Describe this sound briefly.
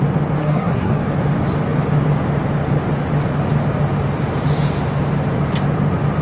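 Steady low engine rumble with a constant low hum.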